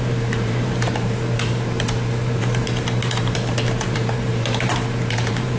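Computer keyboard typing: irregular key clicks as a short phrase is typed, over a steady low hum.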